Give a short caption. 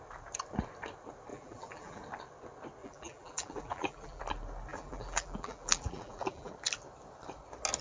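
A person eating: chewing mouthfuls of tofu and rice, with scattered short clicks and taps of chopsticks and a wooden spoon against a plastic container and a pot.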